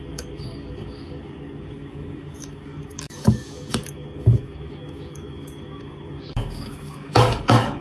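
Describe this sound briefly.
Sharp metal knocks and clinks as an air-conditioner fan motor is taken apart, its rotor worked out of the stator.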